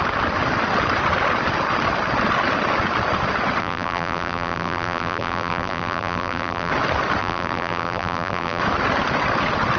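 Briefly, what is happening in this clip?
Yamaha 150 cc motorcycle engine running steadily at high revs, near 7,000 rpm at highway speed, under a constant rush of wind.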